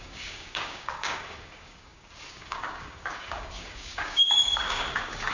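Table tennis ball being hit back and forth in a doubles rally: a series of sharp clicks of the ball off the rackets and the table. A short high squeak about four and a half seconds in.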